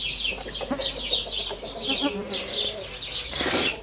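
Small birds chirping continuously outdoors, in rapid, repeated high falling chirps. There is a brief rustle of hay and rabbit-fur nest lining near the end.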